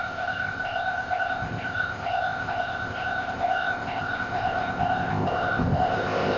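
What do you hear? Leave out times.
Japanese level-crossing warning bell ringing in a steady, pulsing "kan-kan" while the barriers are down.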